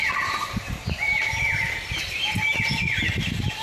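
A bird calling over and over, a short two-part phrase with a falling note, repeated about once a second. Soft low rumbles and knocks sound underneath.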